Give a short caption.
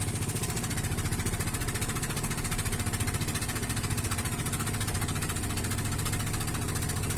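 Small wooden fishing boat's engine running steadily under way, with the rush of water and wind around the hull.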